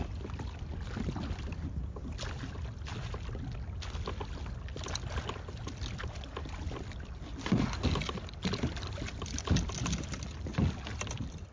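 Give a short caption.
Water sloshing and gurgling around a small plastic sit-on-top kayak, with a steady low rumble.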